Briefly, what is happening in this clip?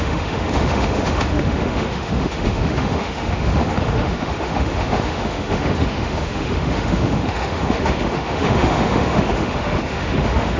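Passenger train running along the track, its wheels clattering over the rail joints under a steady loud rumble.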